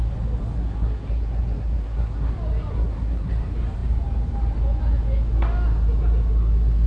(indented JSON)
{
  "title": "Düsseldorf, Altstadt, Bolkerstrasse - düsseldorf, altstadt, bolkerstrasse",
  "date": "2009-01-12 16:24:00",
  "description": "Mittags in der Fussgängerzone der Düsseldorfer Altstadt, Baulärm, im Hintergrund eine Strassenbahn in der Kurve, Passanten\nsoundmap nrw - topographic field recordings, listen to the people",
  "latitude": "51.23",
  "longitude": "6.77",
  "altitude": "42",
  "timezone": "Europe/Berlin"
}